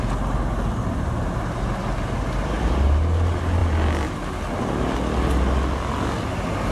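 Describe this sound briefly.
Heavy diesel trucks, a Hino and a hot-asphalt tanker, rumbling past close by at crawling speed over a potholed road, their engine note rising and falling as they work through the ruts.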